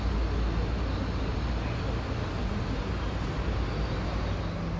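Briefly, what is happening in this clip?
Busy city street ambience: a steady low rumble of road traffic and buses, with the voices of a crowd of pedestrians mixed in.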